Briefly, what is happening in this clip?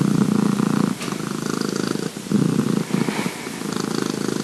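Orange tabby cat purring steadily.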